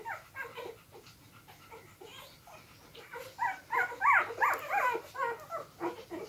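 Four-day-old golden retriever puppies squeaking and whimpering while nursing: a run of many short cries that grow loudest and thickest from about three and a half to five seconds in.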